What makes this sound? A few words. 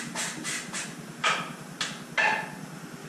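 whistling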